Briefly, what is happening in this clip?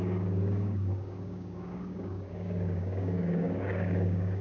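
Piston engines of a World War II flying boat running in flight.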